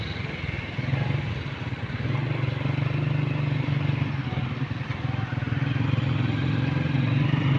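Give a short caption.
Motorcycle engine running steadily while riding along a road, with road and wind noise.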